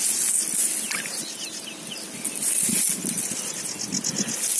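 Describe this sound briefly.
Light splashing and water movement in shallow pond water as a tench is let out of a mesh net by hand and swims away.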